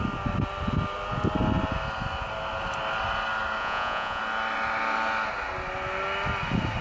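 Arctic Cat two-stroke snowmobile engine running at a steady high whine as the sled approaches, slowly growing louder, then easing off with a drop in pitch about five and a half seconds in.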